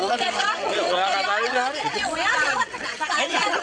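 Overlapping speech: several people talking at once in a heated exchange.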